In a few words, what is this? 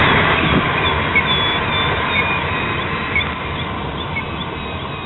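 airflow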